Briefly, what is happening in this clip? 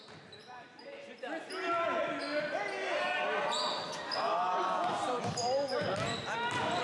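A basketball bouncing on a gym floor amid many voices talking and calling out, the whole echoing in a large hall.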